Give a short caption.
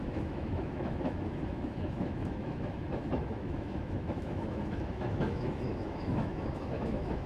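Coach of a steam-hauled train running along the line: a steady rumble inside the carriage, with the wheels clicking over the rail joints.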